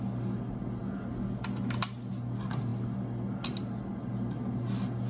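Computer keyboard being typed on in a few scattered key clicks, as results are saved, over a steady low hum.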